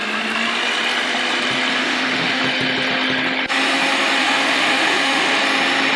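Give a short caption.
Electric hand mixer beating egg whites to a stiff foam.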